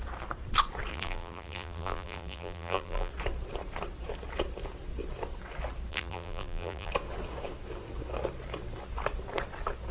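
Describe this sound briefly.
Close-miked eating of linked Vienna sausages: bites through the casings and steady chewing, with many sharp mouth clicks throughout and a few louder snaps.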